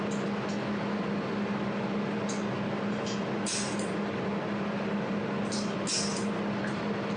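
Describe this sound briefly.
200W desktop jewelry laser welder running with a steady hum, while about eight short, sharp snaps come at irregular intervals.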